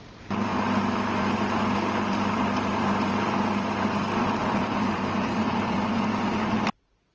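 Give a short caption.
Food processor motor running steadily as its blade grinds hazelnuts into a crumbly meal that is starting to clump into paste.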